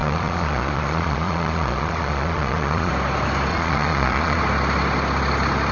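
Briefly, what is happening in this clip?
Large coach bus engine idling steadily at close range, a constant low hum with no change in speed.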